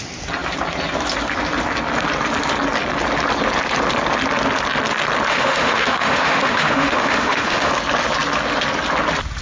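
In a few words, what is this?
boiling pot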